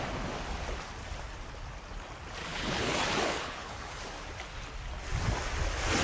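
Small waves washing onto a sandy beach, swelling about two and a half seconds in and again, louder, near the end. The second swell comes with a hooked red drum thrashing at the surface in the shallows as it is reeled to shore.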